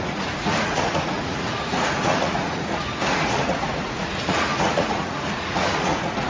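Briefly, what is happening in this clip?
Hinge joint field fence machine running.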